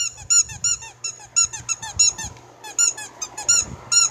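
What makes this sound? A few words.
squeaky toy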